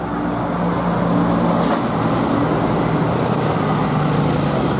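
Diesel coach bus engine running as the bus drives past up close, getting a little louder as it nears and passes; no horn is sounded.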